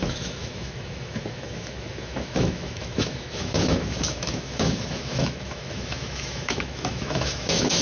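Scattered clicks and knocks of a sealed sheet-metal ammunition tin being handled and turned on a workbench, with two louder knocks shortly before the end.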